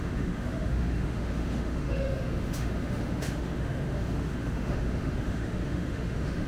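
Muni Metro light rail train running, heard from inside the car: a steady low rumble with two sharp clicks about two and a half and three and a half seconds in.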